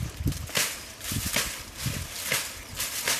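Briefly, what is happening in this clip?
A hand tool chopping at the ground in dense grass.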